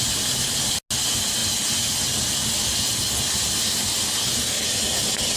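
Front-loading washing machine running: a steady hiss over a low hum as the drum turns. A very short silent gap falls about half a second in, and a faint click comes near the end.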